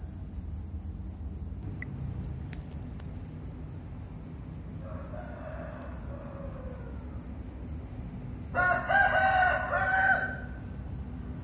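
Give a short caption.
Steady, rapidly pulsing high chirring of insects, with a rooster crowing now and then.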